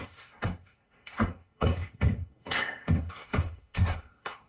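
A cooking utensil scraping and knocking against a steel wok as stir-fried vegetables are tossed, in a steady run of strokes about two or three a second.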